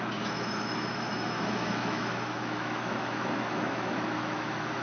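Steady background noise with a constant low hum, and a short click about half a second in.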